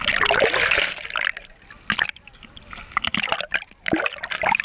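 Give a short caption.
Seawater sloshing and bubbling, heard muffled from below the surface, with irregular splashes and rushes.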